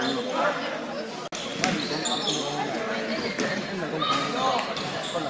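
A futsal ball being kicked and bouncing on a sports hall's wooden floor, several separate thuds, with players' and spectators' voices echoing in the large hall.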